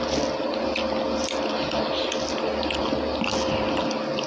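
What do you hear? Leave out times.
Chewing of rice and chicken curry eaten by hand.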